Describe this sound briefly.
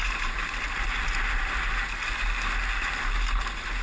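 Downhill mountain bike rolling fast over a rocky dirt trail.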